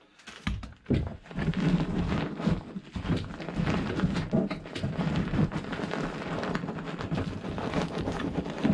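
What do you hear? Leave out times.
Kraft-paper-backed fiberglass insulation crinkling and rustling as it is rolled up and stuffed through a hole in a ceiling, with scattered knocks and thumps, busiest in the first two-thirds.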